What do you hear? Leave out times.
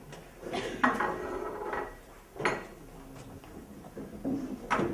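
Knocks and clatter of objects being handled on a desk.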